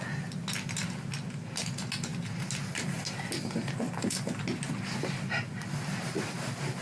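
Wooden alphabet puzzle pieces being picked up and handled, giving irregular light clicks and taps several times a second over a steady low hum.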